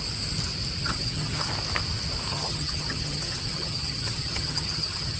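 Insects chirring in one steady, unbroken high tone, with a few faint light ticks.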